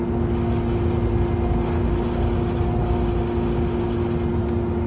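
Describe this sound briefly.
Scania OmniCity bus under way, heard from inside the passenger saloon: a steady engine and drivetrain drone with a whine held at one pitch, over road rumble.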